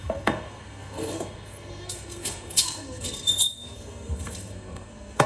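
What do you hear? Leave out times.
Metal tongs clinking and knocking as red-hot stones are lifted from a charcoal brazier, a series of sharp clinks.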